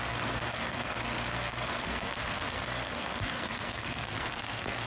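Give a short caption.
Steady rain falling.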